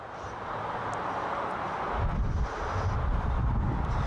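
Wind buffeting the microphone over a steady background hiss, turning into a heavy, uneven low rumble about halfway through.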